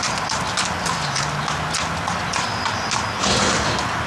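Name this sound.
horse hooves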